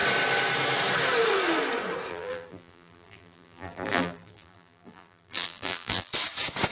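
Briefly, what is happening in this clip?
Metal lathe running with a steady hum.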